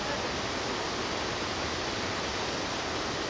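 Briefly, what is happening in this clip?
Fast mountain river rushing over rapids.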